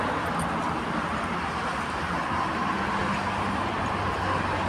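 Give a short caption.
Indistinct voices over passing road traffic that swells and fades a few times, with scattered clicks and bumps.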